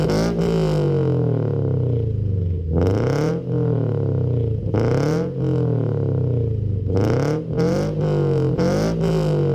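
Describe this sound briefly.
2015 Toyota 86's 2.0-litre flat-four engine free-revved through its exhaust while stationary: the revs are blipped up and let fall again and again, about a dozen times, reaching around 6,500 rpm.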